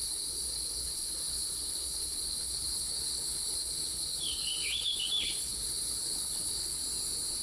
Mountain trail, Cicadas cry, Bird calls, Traffic Sound
Nantou County, Puli Township, 桃米巷11號, 11 August 2015